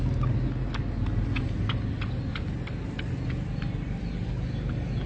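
Baby otter suckling milk from a plastic feeding bottle: sharp wet sucking clicks at the teat, about two a second and thinning toward the end, over a steady low hum.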